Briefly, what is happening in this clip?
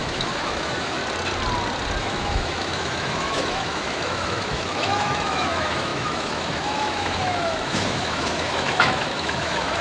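Indistinct voices of a crowd, with some higher calls, over a low rumble that comes and goes.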